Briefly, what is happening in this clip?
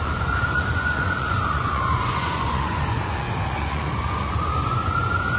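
Emergency-vehicle siren in a slow wail.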